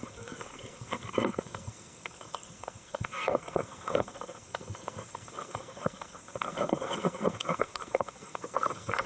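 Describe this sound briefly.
Muffled underwater sound picked up by a snorkeler's camera.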